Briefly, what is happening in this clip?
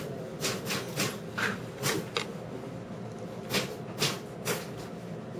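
Irregular, typewriter-like clicking.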